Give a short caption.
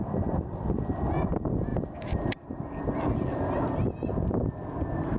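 Airbus A321 jet airliner on final approach with gear down.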